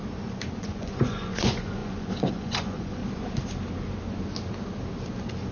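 Yu-Gi-Oh trading cards handled and flipped through by hand: a few light clicks and taps, the sharpest about one and a half seconds in, over a faint steady hum.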